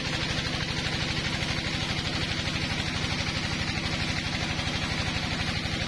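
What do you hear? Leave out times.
Vertical band sawmill running steadily, its blade ripping lengthwise through a squared pine log.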